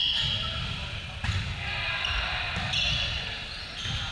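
Volleyball play in an echoing gym: sharp thuds of the ball about every second and a half, with short high squeaks and faint distant voices.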